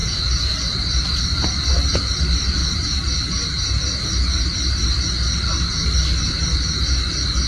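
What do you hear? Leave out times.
Insects trilling steadily: a high, fast-pulsing drone on two close high pitches, over a low background rumble.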